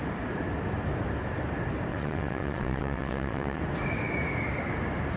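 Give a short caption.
Steady low rumble of distant city and rail traffic over a rail yard.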